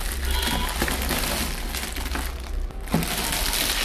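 Thin protective plastic film crinkling as it is peeled off and handled on a new inkjet printer, a dense crackly rustle with a short lull about two and a half seconds in.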